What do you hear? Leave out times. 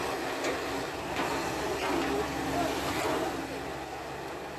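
Hydraulic excavator's diesel engine running steadily as its bucket handles coconut palm fronds.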